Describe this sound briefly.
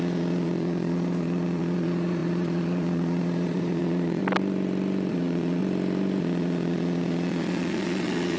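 2005 Honda CBR600RR inline-four sportbike engine through a Two Brothers aftermarket exhaust.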